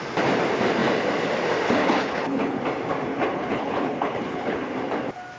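Electric commuter train on the Seibu Ikebukuro Line running past close by, a loud steady rush of wheel and running noise with repeated clacks as the wheels cross rail joints. The sound drops away suddenly near the end to a quieter steady tone.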